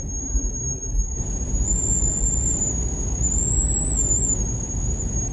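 In-cabin road noise of a vehicle driving on a snow-covered road: a steady low rumble of engine and tyres, with the hiss widening about a second in. A thin, high-pitched whine runs over it, wavering slightly in pitch.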